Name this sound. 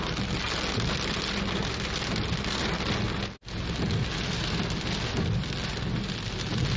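rain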